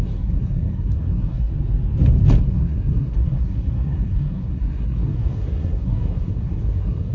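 Steady low rumble of travelling in a moving road vehicle, with a brief louder rush just under two and a half seconds in.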